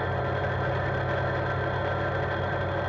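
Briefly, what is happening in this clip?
CFMoto CForce 520 ATV's single-cylinder engine running at a steady road speed, its pitch holding level throughout.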